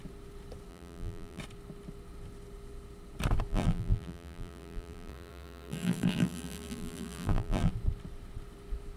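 Clicks and knocks as a hand works the knobs and buttons of an old cassette stereo, in three short clusters, the loudest about five and a half seconds in along with a brief hiss. A steady low hum runs underneath.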